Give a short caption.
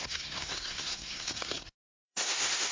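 Crinkling and rustling of L.O.L. Surprise blind-bag wrappers being unwrapped by hand, in two stretches.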